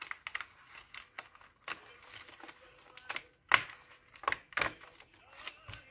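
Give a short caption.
A sheet of printed paper cut-outs being handled: paper rustling and crinkling with many short clicks and taps.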